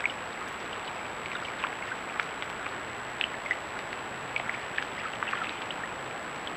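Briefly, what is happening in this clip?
White-tailed deer wading through a shallow muddy puddle: faint, irregular small splashes and drips from its hooves in the water, over a steady hiss.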